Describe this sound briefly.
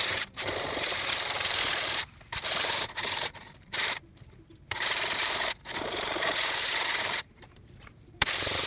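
A round abrasive puck scrubbed by hand along the rusty steel blade of a crosscut saw, in a run of loud hissing back-and-forth strokes of uneven length, to scour off rust.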